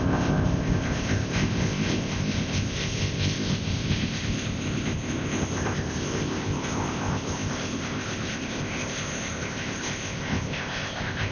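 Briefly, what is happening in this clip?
Freight train cars rolling past: a loud, steady rumble of steel wheels on the rails, unbroken throughout.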